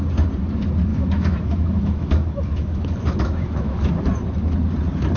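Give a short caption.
Miniature railway train running along its track, heard from on board.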